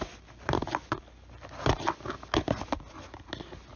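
Packaging being worked open by hand and resisting: a run of sharp clicks, snaps and crinkles, loudest about two seconds in and again half a second later.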